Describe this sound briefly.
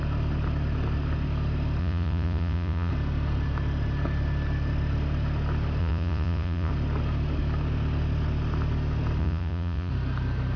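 Small moped engine running steadily while being ridden, heard close up from the rider's position.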